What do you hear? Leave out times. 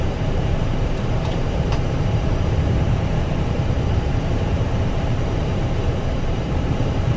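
Steady noise inside an Airbus A320 cockpit on the ground with the engines at idle: a constant low rumble with a few steady hums above it, unchanging throughout.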